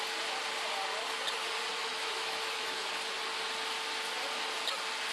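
Batch fryer machinery running steadily: an even hiss with a constant mid-pitched hum, and two faint ticks.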